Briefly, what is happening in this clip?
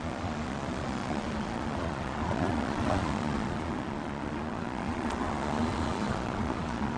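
Street traffic: cars and taxis driving past close by on a sloping road, a steady rumble of engines and tyres.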